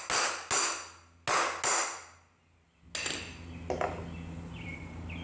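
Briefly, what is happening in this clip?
Claw hammer tapping on a steel socket held against a new wheel bearing, driving the bearing into a motorcycle wheel hub. The strikes come in runs of quick metallic blows, each ringing briefly, with pauses between runs; the last run is faster. This is the bearing being seated in the hub bore.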